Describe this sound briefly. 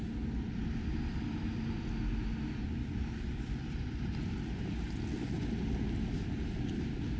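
Outdoor city-street ambience: a steady low rumble of distant traffic and wind.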